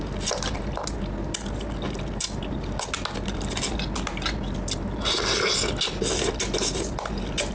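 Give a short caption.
Close-up eating sounds from a person picking at and chewing braised crucian carp: chopsticks clicking and scraping against a plastic bowl and plate, with mouth sounds.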